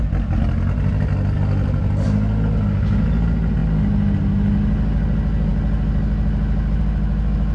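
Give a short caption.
Nissan GA16DE four-cylinder engine of a B13 Sentra running after it has been blown, smoke coming from the exhaust.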